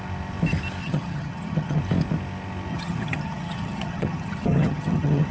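Knocks and bumps in a small fishing boat while a hooked crappie is brought in: several dull knocks, the loudest about four and a half seconds in, over a steady low hum.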